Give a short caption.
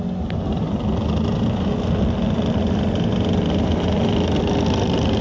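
Case TV450 compact track loader's diesel engine running steadily as the machine pushes and grades dirt.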